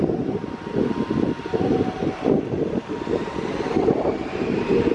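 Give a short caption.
Twin-engine jet airliner at takeoff power, beginning its takeoff roll and heard from behind: a loud, uneven rumble.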